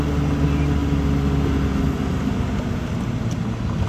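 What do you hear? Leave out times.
Engine and road noise heard from inside a moving vehicle.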